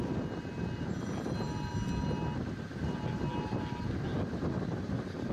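Strong wind buffeting the microphone, a gusty low rumble. Faint held tones sound on and off in the middle.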